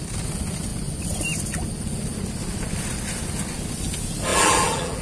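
Near-quiet open-air ambience: a low steady background hiss with a faint thin high tone, and one brief soft rustle about four and a half seconds in, from hands handling fishing gear.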